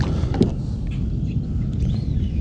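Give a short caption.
Steady low rumble of wind on the microphone, with a few sharp clicks and knocks from a baitcasting rod and reel being handled in a plastic kayak.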